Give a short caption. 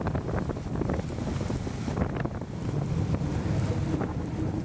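Strong wind buffeting the microphone on an exposed quay.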